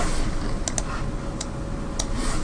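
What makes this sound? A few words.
computer keyboard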